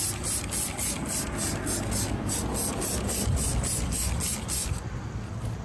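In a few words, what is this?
spray bottle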